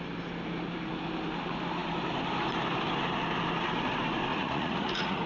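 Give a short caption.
Heavily loaded dump trucks driving past on a gravel road.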